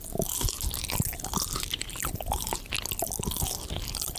Recorded with Zoom H6 portable Recorder and native Shotgun Mic.